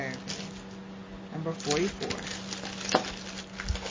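Crinkling and light clinking as costume-jewelry earrings on cardboard display cards are handled, with a sharp click about three seconds in.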